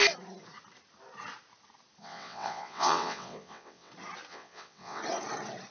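A dog making short, rough vocal sounds in two spells, the louder one about three seconds in.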